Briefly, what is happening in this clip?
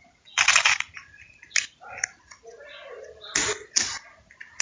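Irregular clicks, taps and light scrapes of small parts being handled: pliers and a steel coil spring worked against the small plastic housing of a washing-machine thermo-actuator.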